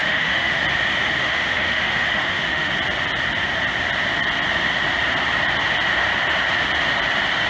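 Steady rush of water from a small waterfall and stream.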